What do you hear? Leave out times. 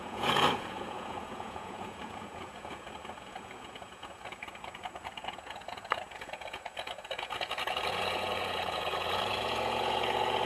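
Boss Hoss motorcycle's 8.2-litre V8 engine under way, heard from the rider's seat.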